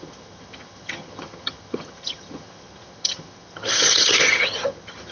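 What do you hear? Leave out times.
Crisp raw sour green mango (mamuang bao) being bitten and chewed close to the microphone: a steady stream of sharp crunches.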